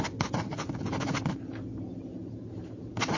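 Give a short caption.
Pen scratching on paper on a clipboard: a run of quick writing strokes, a pause.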